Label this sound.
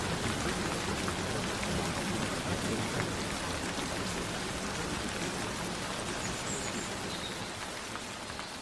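rain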